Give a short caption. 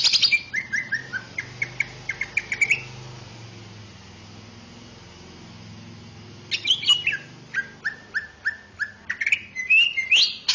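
Male cucak ijo (greater green leafbird) singing loud, varied phrases of quick chirps and sweeping whistles mixed with short buzzy notes.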